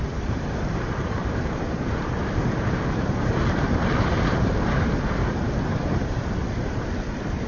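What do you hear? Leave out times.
Wind rushing over the microphone of a camera on a moving vehicle, over a steady low road and engine rumble.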